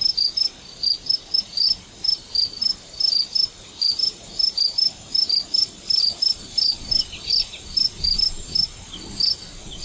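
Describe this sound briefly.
Night insects chirping.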